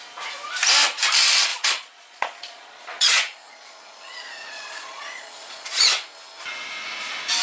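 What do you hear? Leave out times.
Cordless drill-driver running in short bursts, driving screws into wood to fix metal drawer slides.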